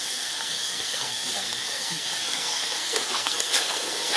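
Forest ambience: a steady high-pitched insect drone, with faint low calls from the macaque troop and a few light rustles in dry leaf litter near the end.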